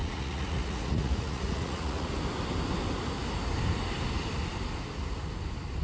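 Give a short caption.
Wind buffeting the microphone over a steady wash of sea waves. There are a few louder gusts.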